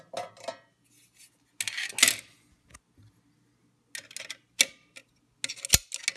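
Metal clicks, scrapes and clatter of a payphone's steel coin box and its brass shutter plate being handled and set down on a tile countertop. A scraping clatter comes about one and a half seconds in, and a single sharp knock comes near the end, the loudest sound.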